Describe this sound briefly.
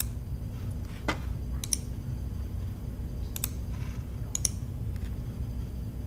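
Computer mouse clicking as files are right-clicked and copied and pasted through context menus.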